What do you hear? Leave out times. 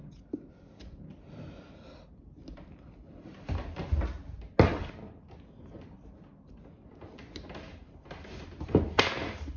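Tyre levers and hands working a stiff old rubber tyre off a OneWheel Pint's wheel hub: scraping and clunking.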